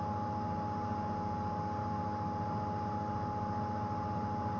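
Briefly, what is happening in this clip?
Steady rushing of a waterfall, with a thin steady whine over it.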